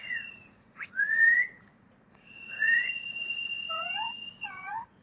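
Common myna whistling and calling: a long held whistle, a few short rising whistles, then a quick run of rising notes near the end.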